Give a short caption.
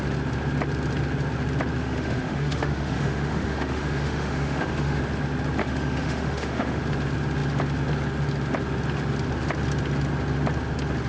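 Heavy rain drumming and pattering on a car's roof and windscreen, heard from inside the car, over the steady hum of its engine as it drives along a flooded road.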